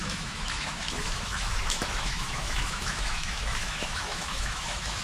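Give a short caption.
Water splashing and trickling steadily, a constant patter of many small splashes with a low rumble underneath.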